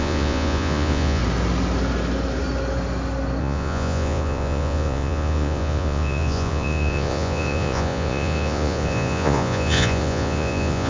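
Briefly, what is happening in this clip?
Case CX210D excavator's diesel engine running steadily as the machine works.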